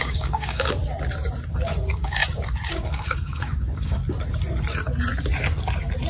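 A golden retriever crunching and chewing pieces of apple: a run of irregular crisp crunches, the loudest a little over one and a half seconds in.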